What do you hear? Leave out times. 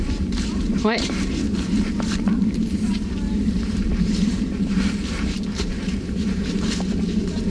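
Footsteps of a person and a dog walking on a leaf-strewn dirt path, with the steady rustle and handling noise of a camera carried along.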